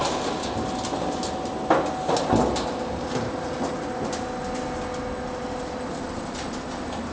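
Ridge cap roll forming machine running: a steady mechanical hum with a faint steady whine, and a couple of light knocks about one and a half and two and a half seconds in.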